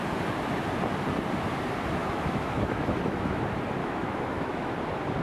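Steady rushing of falling water from a large alpine waterfall, about 180 m high, with some wind rumble on the microphone.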